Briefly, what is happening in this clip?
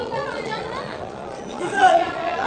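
Crowd chatter: several people talking over one another in a large room.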